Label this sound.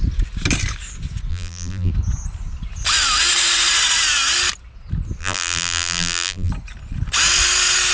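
cordless power tool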